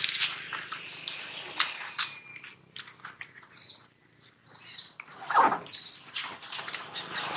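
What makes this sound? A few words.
monkey chewing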